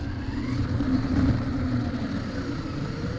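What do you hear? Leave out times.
Toy RC monster truck's motor and gears whining, the pitch rising and falling as the throttle changes, over a rattling rumble of the chassis and tyres on concrete, heard from a camera mounted on the truck itself.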